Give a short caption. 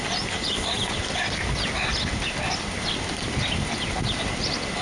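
Small birds chirping: many short, high chirps scattered throughout over faint outdoor hiss.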